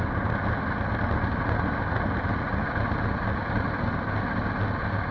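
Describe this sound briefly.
Polaris Sportsman 570 ATV's single-cylinder four-stroke engine running steadily while riding.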